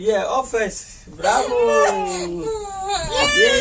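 A young child whining and crying in long, drawn-out wails that fall in pitch, with a second wail rising and falling near the end.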